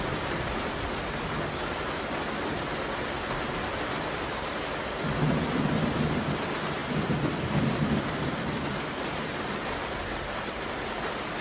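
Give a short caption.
Heavy rain falling steadily, with rolls of thunder.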